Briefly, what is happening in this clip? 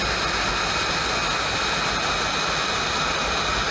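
Hot-air rework gun blowing steadily on a phone logic board to soften the glue around the NAND flash chip: a constant rush of air with a steady fan whine.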